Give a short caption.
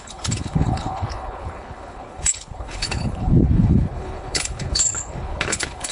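Steel sockets clinking and rattling against one another as a hand rummages through a plastic crate of them.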